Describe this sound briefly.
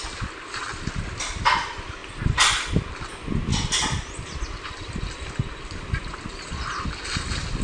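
Outdoor background noise of irregular low rumbles, with a handful of sharp clicks scattered through it.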